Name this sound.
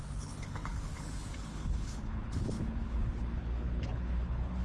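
engine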